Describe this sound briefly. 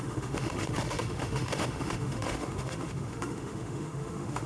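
Riding noise from a bike rolling along a paved path.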